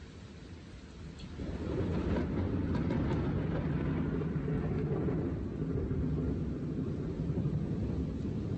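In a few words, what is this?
thunder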